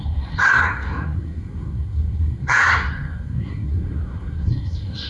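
Two loud, harsh bird calls about two seconds apart, each about half a second long, then faint, quick chirps near the end.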